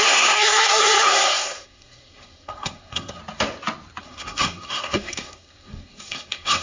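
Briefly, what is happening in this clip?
A cordless drill runs in about five short bursts, driving screws into a maple frame.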